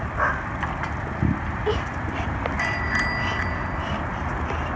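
Small tricycle wheels rolling over rough stamped concrete, a steady rumbling hiss as a child pedals. A thin high tone rings for about a second a little past halfway.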